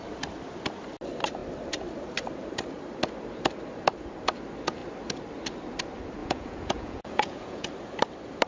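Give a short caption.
Wooden pestle pounding chillies, garlic and salt in a mortar.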